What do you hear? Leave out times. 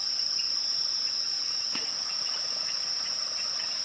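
Night chorus of crickets and other insects, a steady, unbroken high-pitched drone.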